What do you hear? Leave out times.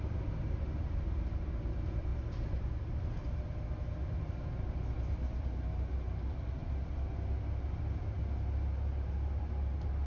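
A car driving: a steady low rumble of engine and road noise that holds even throughout.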